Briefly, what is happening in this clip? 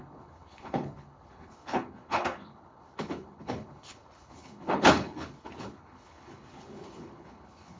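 Roll pan being fitted to the back of a pickup, clunking and knocking against the truck's rear as it is pushed into position: a string of irregular knocks.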